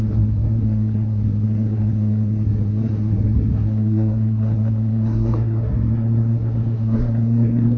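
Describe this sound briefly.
Sport motorcycle engine running at steady revs while riding.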